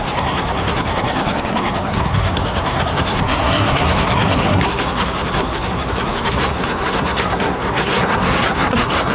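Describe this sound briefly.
Soft detailing brush scrubbing shampoo foam around a car's front grille and fog-light surround: a quiet, continuous scratchy rubbing.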